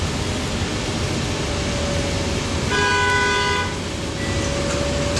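Steady running noise inside a 2020 Gillig BRT 40-foot transit bus on the move, with one short vehicle horn blast about three seconds in.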